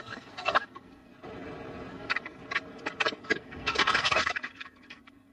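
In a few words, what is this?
plastic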